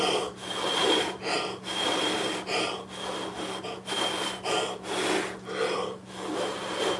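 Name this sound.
blowing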